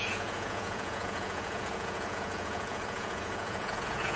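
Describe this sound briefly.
Unimog U 5000's 4.7-litre four-cylinder diesel engine pulling the truck slowly over the off-road course, its pitch slowly rising and falling with the throttle.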